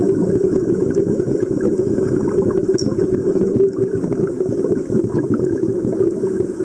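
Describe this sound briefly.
Muffled underwater gurgling and rumbling of scuba divers' exhaled regulator bubbles, heard through an underwater camera housing.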